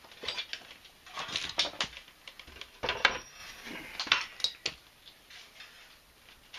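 Irregular metallic clanks and knocks as a small engine is set down and shifted on a bare steel lawn-tractor frame, test-fitting it to line up the bolt holes. The knocks come in clusters, the clearest about one, three and four seconds in.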